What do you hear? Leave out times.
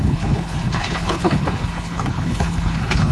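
Heavy diesel construction machinery working.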